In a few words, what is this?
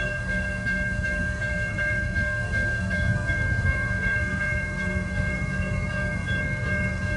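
train horn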